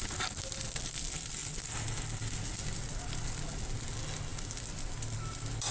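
Omelette sizzling and crackling in hot oil on a flat griddle as a metal spatula lifts and folds it, with one sharp knock about five and a half seconds in.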